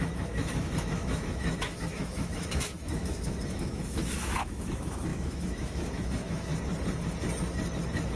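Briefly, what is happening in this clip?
Large steam traction engine running.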